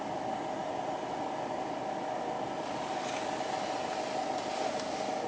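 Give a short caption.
Steady hum and air noise inside a car's cabin.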